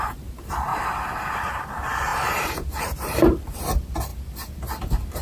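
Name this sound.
paintbrush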